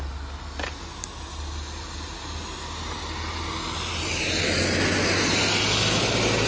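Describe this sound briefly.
Traffic on a rain-soaked road.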